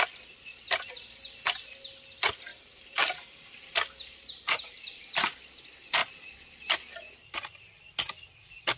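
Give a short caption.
Knife chopping on a wooden board.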